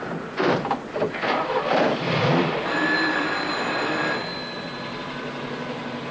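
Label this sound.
telephone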